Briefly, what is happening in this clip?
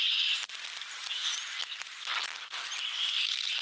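Small birds chirping and calling on and off, faint.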